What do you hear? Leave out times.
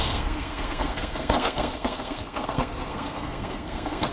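Mountain bike rolling fast down a dirt and gravel trail, recorded on a helmet or chest-mounted action camera.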